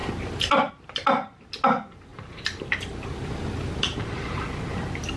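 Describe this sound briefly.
Close-miked crunching of Takis rolled corn tortilla chips being chewed.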